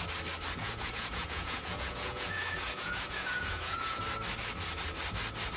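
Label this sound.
cloth rubbing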